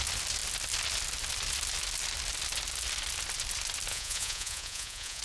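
The tail of a deep boom: a low rumble with a crackling hiss, fading steadily away to near silence by the end.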